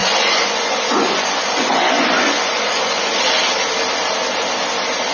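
Field beans (avarekalu) deep-frying in hot oil in a kadai, a steady sizzling hiss. This is the sound that tells the beans are cleanly fried and done.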